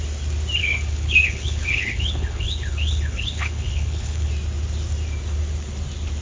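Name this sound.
bird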